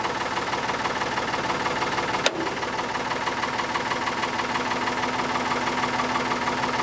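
Ford backhoe engine running steadily at idle. There is one sharp click about two seconds in, and a steady low hum joins in for the last few seconds.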